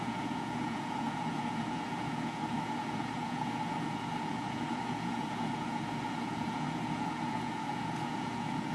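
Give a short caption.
Steady hum and hiss of a running grill appliance, with one constant high-pitched tone above it, while mochi cooks on its wire mesh.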